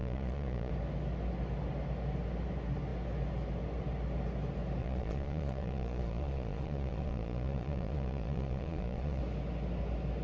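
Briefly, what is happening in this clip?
Domestic cat purring, a steady low rumble with a fast flutter.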